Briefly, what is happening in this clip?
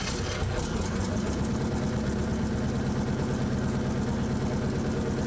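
Twin-turbo 408 cubic-inch LS V8 idling with an even, pulsing beat.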